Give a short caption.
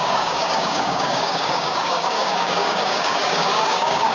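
Electric toy train's motor and wheels running on the track, a steady mechanical whir.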